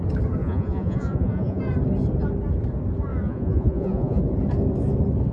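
Outdoor ambience: people talking, not close to the microphone, over a steady low rumble and a faint steady hum.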